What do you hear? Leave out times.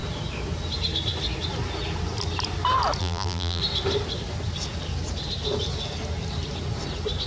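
Animal calls.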